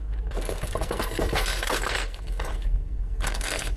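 Small metal parts clinking and rattling inside a plastic bag as it is handled: a quick run of clicks, then a short crinkling rustle near the end.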